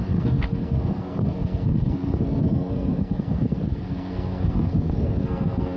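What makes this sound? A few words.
paramotor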